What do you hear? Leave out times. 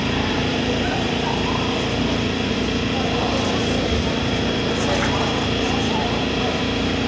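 City street ambience.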